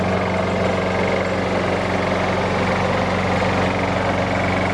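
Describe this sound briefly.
Briggs & Stratton 700-series single-cylinder lawn mower engine running steadily at a constant speed.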